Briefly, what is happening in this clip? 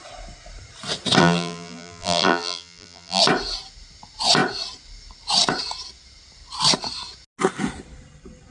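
Kitchen knife slicing a green bell pepper into strips on a wooden cutting board, each cut ending in a sharp knock of the blade on the board.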